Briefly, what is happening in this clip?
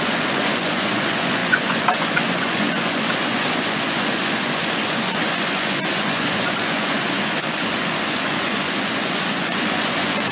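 Steady rain falling during a thunderstorm, an even hiss, broken by a few scattered sharp ticks of something striking a hard surface.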